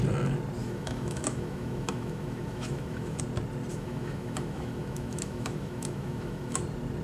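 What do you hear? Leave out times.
Small clicks and taps of delicate hand work on an opened iPad mini, trimming and removing loose adhesive tape.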